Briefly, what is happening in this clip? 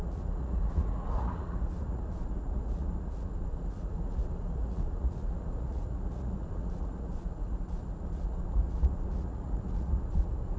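Car driving on a town street, heard through a dashcam microphone inside the cabin: a steady low rumble of engine and tyres, with a few brief knocks from bumps in the road.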